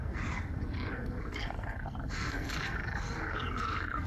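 A distant flock of demoiselle cranes calling faintly: a steady run of short, overlapping calls, several a second.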